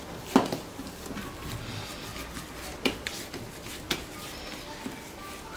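Hands rounding soft yeast dough into a ball on an oiled wooden board: quiet squishing of the dough, with three light taps about half a second, three seconds and four seconds in.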